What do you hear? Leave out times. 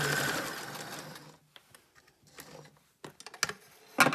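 Domestic electric sewing machine running steadily while top-stitching.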